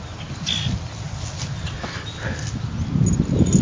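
Small poodle snuffling with its nose in the grass, a few short sniffs, over a low rustling that grows louder near the end.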